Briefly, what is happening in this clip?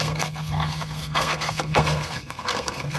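Paper banknotes and a clear plastic binder envelope rustling and crinkling as cash is slipped into the sleeve and smoothed flat.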